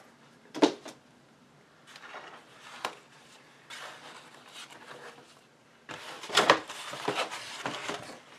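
Bagged comic books and a cardboard shipping box being handled: a sharp knock about half a second in, then rustling and scraping of plastic sleeves and cardboard, loudest over the last three seconds.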